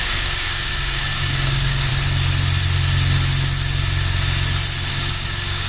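Power drill running steadily while boring a hole through 14-gauge sheet steel laid over a steel door, for a pop rivet. From about half a second in, a deeper rumble of the bit cutting under load joins the motor's whine.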